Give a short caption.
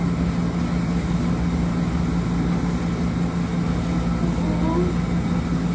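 Steady low hum over a constant background noise, unchanging throughout.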